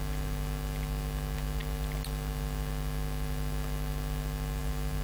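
Steady electrical hum on the recording, with one short click a little before halfway through.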